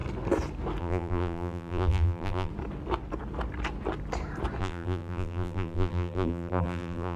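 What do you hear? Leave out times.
Close-up eating sounds of raw marinated shrimp being bitten into, peeled and chewed: many quick clicks, smacks and scrapes throughout.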